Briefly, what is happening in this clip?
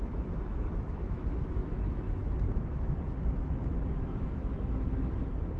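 Wind rumbling steadily on the camera microphone outdoors, a deep rough noise that rises and falls unevenly.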